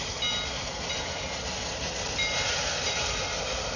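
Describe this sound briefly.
Steam locomotive working.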